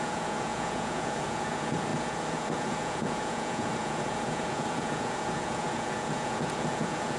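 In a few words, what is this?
film soundtrack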